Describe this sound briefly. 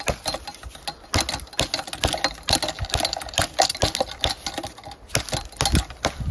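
QSP Bison fixed-blade bushcraft knife chopping into a dead branch.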